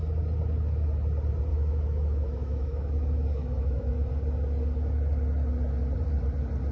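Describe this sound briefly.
Komatsu D41P crawler bulldozer's diesel engine running steadily as the machine works.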